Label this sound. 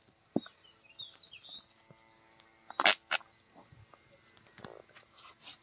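chicken butchering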